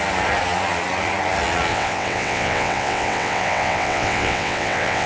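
Motorcycle engines revving continuously as riders circle the vertical wooden wall of a wall-of-death drum. The engine pitch keeps rising and falling as they ride.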